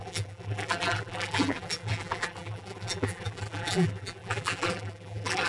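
Steel spoon clinking and scraping against stainless steel plates and bowls while food is served: a faint, irregular run of light metallic clicks and scrapes.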